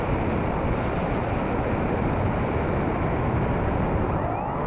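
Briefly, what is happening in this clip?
Loud, steady wind rush over the onboard camera of an RC flying wing gliding low over a field.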